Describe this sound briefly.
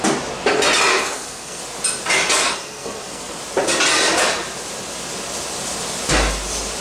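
Pots, pans and metal utensils clattering and clanking in a kitchen, in several short bursts separated by pauses.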